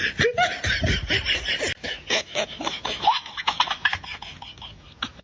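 People laughing in quick, repeated bursts.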